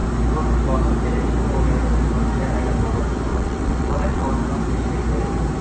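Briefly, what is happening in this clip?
Steady low rumble and hum of a stationary Hankyu train and the ventilation of an underground platform, with faint voices in the background.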